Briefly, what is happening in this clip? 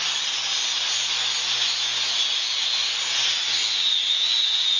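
Angle grinder with a flap wheel starts up and grinds down an aluminium block held in a vise: a loud grinding hiss with a high whine that sinks a little in pitch as it goes.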